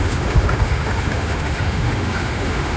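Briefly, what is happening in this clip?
Shallow water running and trickling over lava rocks at a small waterfall, a steady rush, with a few low rumbles now and then.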